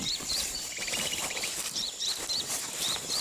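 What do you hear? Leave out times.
Insects trilling and buzzing steadily, with scattered short bird chirps and calls over them.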